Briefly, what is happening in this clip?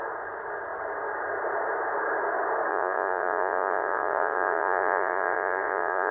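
Yaesu FT450D HF receiver's speaker giving out steady 20-metre band static, a narrow, muffled hiss with no station heard.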